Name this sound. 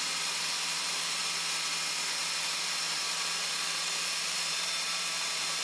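blender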